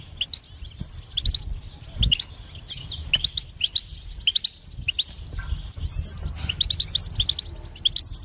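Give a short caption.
European goldfinch singing: a fast, unbroken run of twittering chirps.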